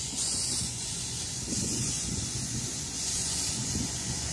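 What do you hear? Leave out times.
Ptx48 narrow-gauge steam locomotive running.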